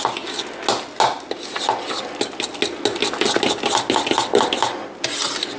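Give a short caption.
Wooden spoon stirring thick batter by hand in a mixing bowl, with frequent irregular knocks and scrapes of the spoon against the bowl's sides.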